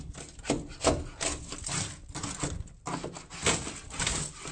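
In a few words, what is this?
debris clatter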